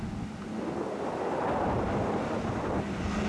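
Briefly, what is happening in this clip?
Peugeot 206 rally car approaching at speed on a gravel stage, growing louder, its engine note shifting up and down with the throttle and gears.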